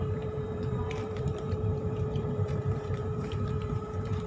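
Steady machine hum holding one constant tone, over a low room rumble with scattered small clicks.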